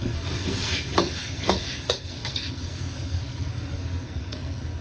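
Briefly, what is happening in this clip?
Wok stir-fry over a high-output gas burner: the burner's steady rumble under the hiss of food sizzling in the carbon-steel wok. Several sharp clinks of the metal ladle against the wok as potato-starch slurry is stirred in to thicken the sauce.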